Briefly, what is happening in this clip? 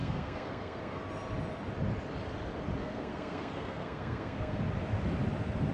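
Boeing 777-300ER accelerating on its takeoff roll, its two GE90-115B jet engines at takeoff thrust: a steady, deep, rumbling jet noise.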